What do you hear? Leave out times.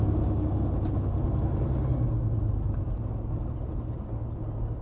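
Caterpillar C15 diesel of a Peterbilt 389 running under way, heard from behind the cab near the exhaust stacks as a deep steady engine note.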